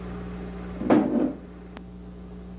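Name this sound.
hum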